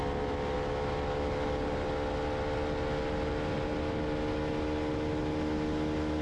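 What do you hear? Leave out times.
Engine of a track-day vehicle heard onboard at lapping speed, held at high revs with a brief dip as if for a gear change.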